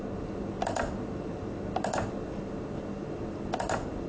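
Computer mouse clicks: three quick clicks, each a close pair of sharp ticks, spaced a second or more apart over faint room tone.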